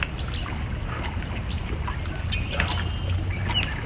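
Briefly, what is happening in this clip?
Birds chirping and calling in short, repeated notes over a steady low rumble.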